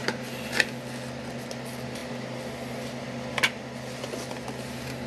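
A steady low electrical hum from a running household appliance, with a couple of short light taps, one near the start and one about three and a half seconds in.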